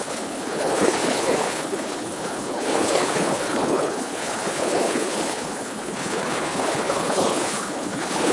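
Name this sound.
boat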